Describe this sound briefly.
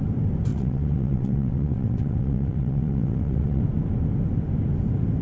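Steady low rumble of a moving vehicle, with a few faint ticks.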